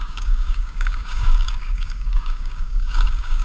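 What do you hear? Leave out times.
Footsteps crunching through dry leaf litter and brushing past undergrowth, with a low rumble on a small camera's microphone.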